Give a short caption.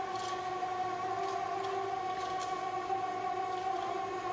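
Steady mechanical whine at one held pitch with overtones from a steel plate-bending roll machine as it rolls a plate, with faint ticks on top.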